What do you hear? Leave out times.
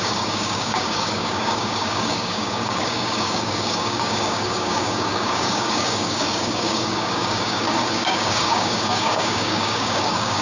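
Sugary rib glaze sizzling and bubbling in a nonstick pan as it reduces to thicken, stirred with a wooden spoon.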